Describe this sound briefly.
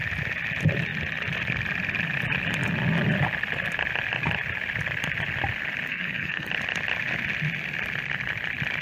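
Dolphin clicks and short buzzing click trains, recorded underwater through a phone in a plastic case, over a steady underwater hiss. Several dull low knocks come through.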